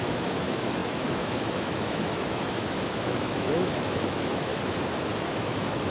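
Steady rush of flowing water, an even hiss with no breaks.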